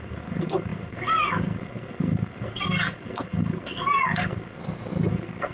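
Three faint, high-pitched mews from a three-week-old kitten, about a second and a half apart, each short and falling in pitch.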